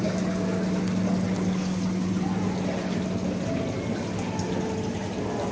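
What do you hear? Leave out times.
Water running steadily in an indoor koi pool, a constant rush with a low, steady hum through most of it.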